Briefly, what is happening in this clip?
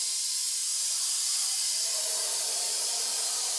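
Airbrush hissing as it sprays, the trigger let off briefly a few times.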